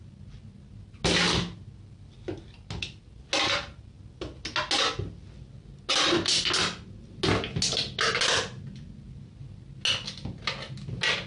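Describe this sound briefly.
Aluminium Red Bull energy drink can crushed under the sole of a white Nike Air Force 1 sneaker on a tile floor.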